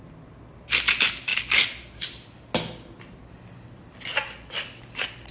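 Wooden pepper mill being twisted by hand, grinding pepper in a run of short rasping strokes, about two or three a second, over the last part. Before that, about half a second in, comes a burst of clattering and rasping, and a single click follows.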